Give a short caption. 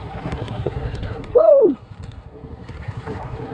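Shallow stream water splashing and running close to the microphone, with wind rumbling on the microphone.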